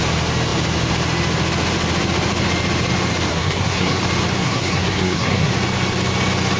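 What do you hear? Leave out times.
Truck's diesel engine running steadily, heard from inside the cab with road noise.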